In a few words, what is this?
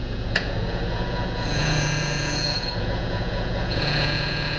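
milling machine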